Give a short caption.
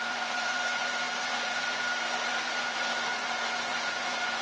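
3000-litre vacuum mixer homogenizer running: a steady motor whir with several constant whining tones over a rushing noise, as the anchor agitator and bottom rotor-stator homogenizer churn liquid in the tank.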